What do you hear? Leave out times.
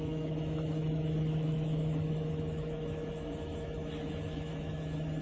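CNC oscillating knife cutting machine running as it cuts PVC board.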